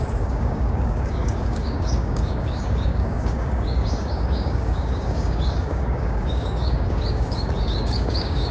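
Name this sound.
bird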